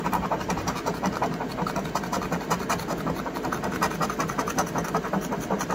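A round coin-like scratcher scraping the scratch-off coating from a lottery ticket in rapid, short back-and-forth strokes.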